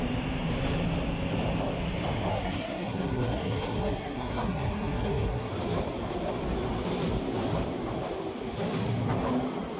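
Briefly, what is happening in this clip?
TTC T1 subway train pulling out of the station and gathering speed past the platform.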